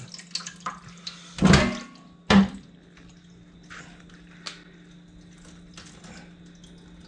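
Water dripping and splashing in a sink, with scattered small clicks. About one and a half seconds in and again near the three-second mark, two loud knocks of kitchenware sound, the first with a short ring.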